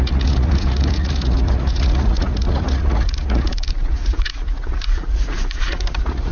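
Vehicle driving on an unplowed, snow-covered dirt road: a heavy low rumble of tyres and suspension with scattered spattering and knocks, easing off a little about four seconds in.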